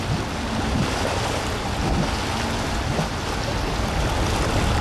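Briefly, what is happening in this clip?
Midnight Express powerboat's outboard engines running at speed, a low drone mixed with the wash of surf and wind buffeting the microphone.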